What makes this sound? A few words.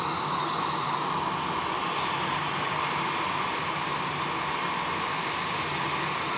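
jet engine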